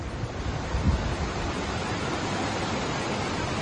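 Amicalola Falls: a steady, loud rush of falling water, with a brief low bump about a second in.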